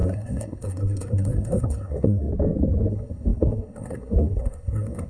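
Muffled underwater noise: low rumbling water movement with a steady run of irregular knocks and scrapes, as a metal sand scoop digs through rocks and gravel on the riverbed.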